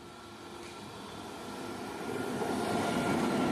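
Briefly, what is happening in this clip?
Indian express train, hauled by an electric locomotive, passing close by at high speed.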